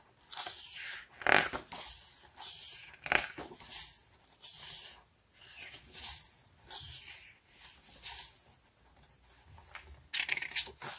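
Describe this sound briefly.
Pages of a K-pop album's photo book being turned one after another by hand.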